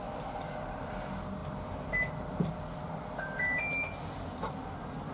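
Electric cooktop's control panel beeping: a single short beep about one and a half seconds in, then a quick run of three or four beeps rising in pitch as its buttons are pressed.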